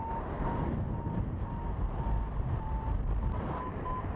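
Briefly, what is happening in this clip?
Paragliding variometer beeping a steady run of short climb-tone beeps whose pitch drifts gently up and down, over wind rushing across the microphone in flight.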